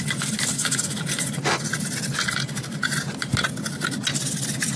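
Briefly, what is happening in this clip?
A brush scrubbing oily cast-metal engine covers in a tray of liquid, with splashing and dripping and frequent short scrapes and clicks, over a low steady hum.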